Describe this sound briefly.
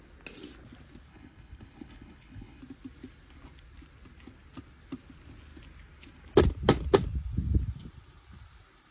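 Light clinks and knocks of objects being handled, scattered at irregular moments.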